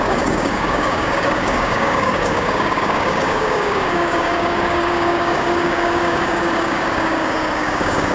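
Go-kart engine running at racing speed, heard from an onboard camera with steady, loud rushing and vibration noise. The engine note drops about three and a half seconds in, drifts lower, then rises again near the end.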